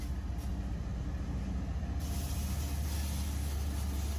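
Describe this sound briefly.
A train rolling by.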